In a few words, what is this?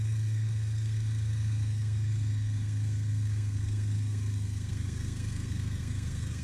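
motorcycle engine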